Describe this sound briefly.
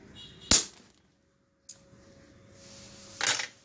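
Handling noise on a workbench: light knocks and clicks as cables and LED bulb parts are moved.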